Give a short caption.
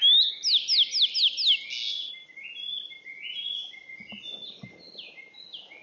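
Several songbirds singing.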